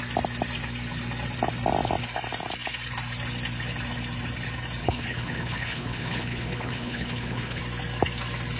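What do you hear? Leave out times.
Water trickling and splashing in a paludarium's pumped waterfall, over a steady low hum.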